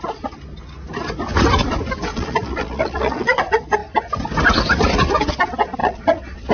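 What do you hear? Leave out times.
Chicken clucking in a run of short, irregular calls.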